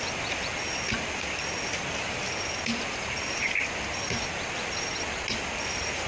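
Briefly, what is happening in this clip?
Sharp chopping blows, about nine in all at irregular spacing, as a hand tool cuts into the roots at the base of a tree stump.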